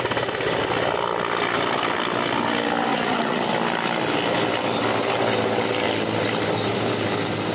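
Firefighting helicopter flying overhead, loud and steady, its rotor beating rapidly over the engine noise.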